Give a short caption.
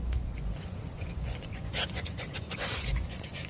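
Husky puppies panting close to the microphone over a low rumble.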